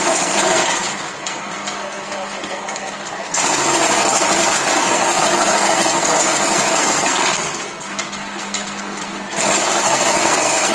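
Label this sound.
wire mesh machine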